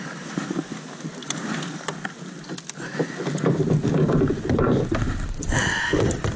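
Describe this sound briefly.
Rustling and knocking from a fish and fishing gear being handled in a small boat.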